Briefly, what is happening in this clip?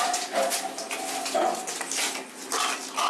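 Steel shovel blade scraping and clinking on a cement floor as wet cement mortar is shoveled and spread for a floor screed, a quick irregular run of scrapes and knocks.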